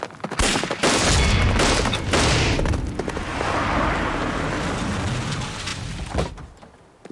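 A burst of four or five loud gunshots about half a second in, followed by a long rolling rumble that fades away near the end.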